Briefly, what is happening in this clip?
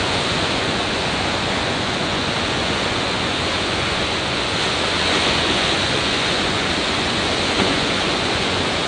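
Ocean surf: a steady wash of waves breaking and whitewater rushing.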